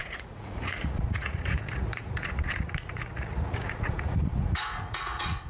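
Clicking and light metallic rattling from a Harbor Freight 4.5-inch angle grinder, switched off, as its spindle and gears are turned and worked by hand. It is being checked for a fault because it runs awfully loud. A brief scraping rasp comes near the end.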